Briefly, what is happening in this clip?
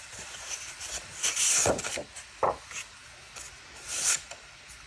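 Sheets of thick patterned scrapbook paper turned over and slid across one another by hand.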